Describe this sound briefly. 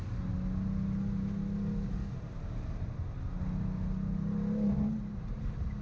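A 2018 BMW M3's twin-turbo 3.0-litre inline-six, heard from inside the cabin as the car is driven hard through an autocross course.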